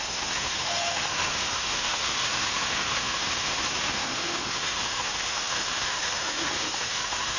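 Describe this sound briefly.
A homemade band-saw mill driven by a belted stationary diesel engine running steadily, with the blade cutting lengthwise through a johar log in two louder, brighter passes.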